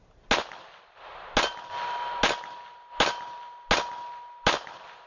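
Six pistol shots from a Glock 43 9mm, fired at a steady pace a little under a second apart, each with a short echoing tail. A steady ringing tone sounds from the second shot through the last.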